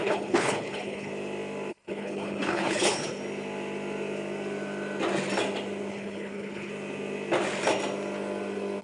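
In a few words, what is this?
sewing machine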